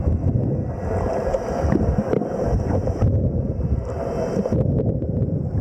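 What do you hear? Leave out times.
Underwater water noise: a steady rushing and gurgling of water against the camera as it moves through the sea, with a few clicks and knocks.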